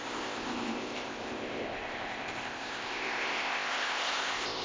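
O gauge model train, a Lionel diesel locomotive pulling freight cars and a caboose, running along three-rail track with a steady rolling whir. It swells louder for a second or so in the middle as it passes close by, then eases off.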